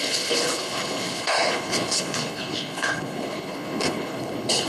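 Cumin seeds and chillies sizzling in hot ghee in a steel kadhai, with a metal ladle stirring and clinking against the pan; the loudest clink comes about one and a half seconds in, with a few lighter ones after.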